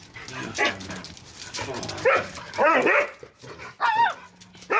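Dogs whining and yelping in excited greeting: about five short high calls whose pitch bends and falls.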